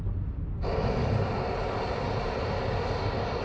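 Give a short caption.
A few light metal clicks and scrapes from the soldering iron on the radiator's filler neck over a low rumble.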